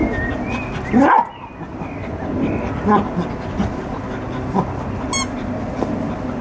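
Cocker spaniel whining: one loud rising whine about a second in, then a couple of shorter, quieter whimpers.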